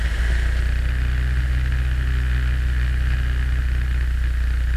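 Cessna 172's piston engine and propeller held at 1700 RPM for the pre-takeoff run-up, a steady drone heard inside the cabin. It settles at the higher speed about half a second in.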